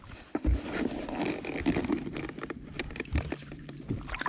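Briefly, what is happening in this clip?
Knocks, clunks and rattles of handling on a fishing boat.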